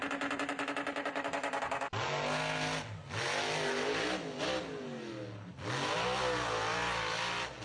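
Toyota Land Cruiser engine held at high revs with a rapid, even stutter while it spins in tyre smoke. After a sudden cut, a monster truck engine revs up and down in loud surges as it jumps.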